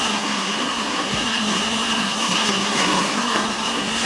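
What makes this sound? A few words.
river rapids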